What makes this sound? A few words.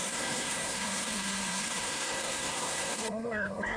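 rooster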